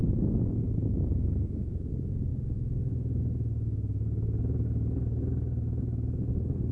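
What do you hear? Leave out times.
1993 Honda Africa Twin XRV750's V-twin engine running steadily while the motorcycle rides along a gravel road. It is a dull, even low rumble mixed with road noise.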